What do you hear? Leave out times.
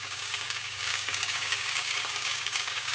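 Choi sum greens sizzling and crackling in hot oil with ginger and garlic in a frying pan as they are stirred with chopsticks, with a steady low hum underneath.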